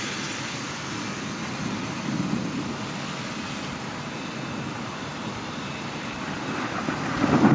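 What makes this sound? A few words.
thunder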